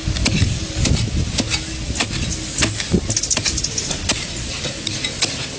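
Long iron digging bar with a spade-shaped tip jabbed repeatedly into dry sandy soil to loosen it for a hole: about nine sharp strikes with a low thud, at a steady rhythm of roughly one every two-thirds of a second.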